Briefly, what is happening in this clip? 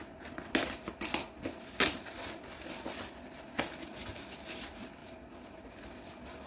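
Cardboard box packaging being handled and torn open by hand: flaps pulled back with rustling, scraping and tearing, and scattered short knocks as the cardboard is bent and moved. A faint steady hum runs underneath.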